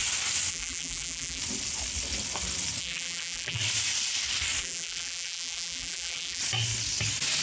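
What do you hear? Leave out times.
Butter sizzling as it melts and fries in a stainless steel wok, with a metal ladle scraping and clinking against the wok as it is stirred.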